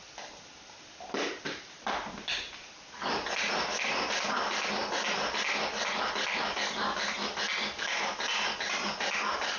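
Small kitchen knife scraping and peeling a vegetable over a bowl. A few separate scrapes come first, then from about two and a half seconds in rapid, continuous rasping strokes.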